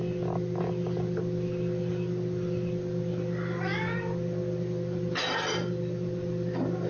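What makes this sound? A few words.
cat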